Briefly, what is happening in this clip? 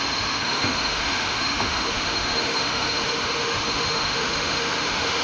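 Drum-type canister vacuum cleaner running steadily as its wand is worked over a wooden floor, a steady high whine over the motor's rush.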